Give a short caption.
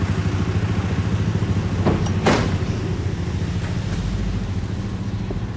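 Street traffic.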